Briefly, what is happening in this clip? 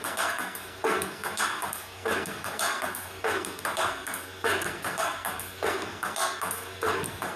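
Table tennis balls clicking in a steady, quick rhythm: fed by a ball robot, bouncing on the table and struck with brushed forehand topspin strokes, over and over. A faint low hum runs underneath.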